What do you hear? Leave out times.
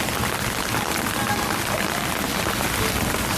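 Steady rain falling, an even patter with many small drop ticks.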